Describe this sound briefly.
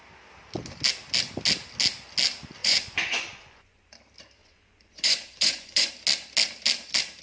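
Homemade syringe solenoid engine running.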